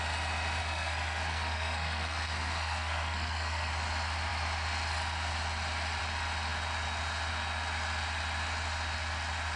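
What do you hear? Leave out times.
Mitsubishi motor grader's diesel engine running steadily as it spreads and levels gravel, easing off slightly as the machine pulls away.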